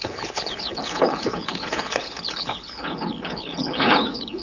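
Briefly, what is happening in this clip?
Metallic clicking and rattling of a key working the padlock on a prison wagon's barred iron door, over birds chirping throughout.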